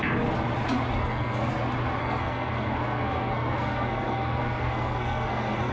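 Inside a Fujitec passenger elevator car as it sets off upward: a steady low hum. A sharp thump comes about a third of half a second in, and a smaller click about half a second in.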